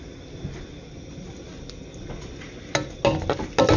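A serving spoon knocking and scraping against the cooking pot a few times near the end, as stewed potatoes and meat are scooped. Before that, only faint stirring in the stew.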